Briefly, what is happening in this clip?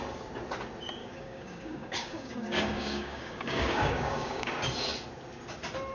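Keihan electric train running slowly, heard from inside behind the cab.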